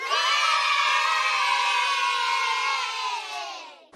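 A group of children shouting together in one long cheer that drifts slightly down in pitch and fades out near the end.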